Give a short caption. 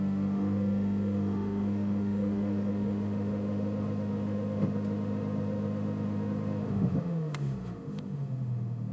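Turbocharged Nissan Micra engine idling roughly, which is the fault the owner is showing.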